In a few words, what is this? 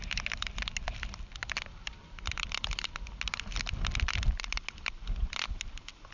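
rain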